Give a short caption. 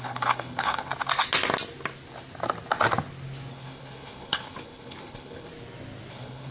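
Hard plastic clicking and scraping as the chainsaw's side sprocket cover is handled and lifted off by hand.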